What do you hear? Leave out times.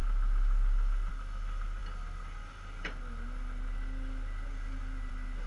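Heavy diesel engines of a Hyundai hydraulic excavator and a Bell articulated dump truck running steadily while the excavator loads clay into the truck, the engine note rising and falling with the digging and swinging.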